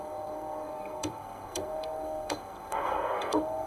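Icom IC-751A's FM transmit signal heard on a monitoring receiver. A faint steady tone, the transmit buzz fault, comes and goes between sharp clicks as the transmitter is keyed on and off, with a short burst of hiss a little before the end.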